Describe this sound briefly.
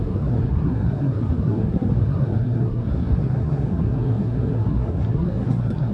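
Steady cabin noise of an Embraer E170 jetliner in flight, heard from inside at a window seat: an even, unchanging drone of its turbofan engines and the airflow, heaviest in the low range.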